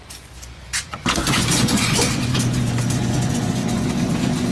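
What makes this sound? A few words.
motor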